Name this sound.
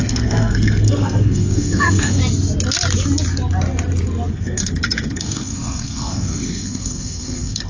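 engine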